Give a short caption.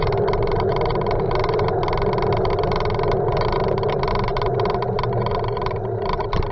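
Rolling noise and rattle of a bicycle riding over a concrete paving-block path, picked up through an action camera's sealed housing: a loud steady rumble crossed by many small knocks.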